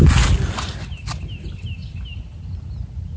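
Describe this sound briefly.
A songbird singing, repeating a short phrase of quick high notes six or so times with pauses between, over a low steady outdoor rumble. A brief loud noise opens it.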